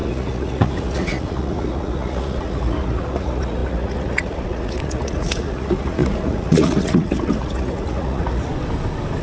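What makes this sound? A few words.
fishing tackle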